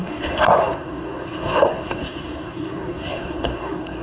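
Kitchen knife slicing ripe cantaloupe and knocking on a wooden cutting board: two sharp knocks about a second apart, the first the loudest, then a few faint taps.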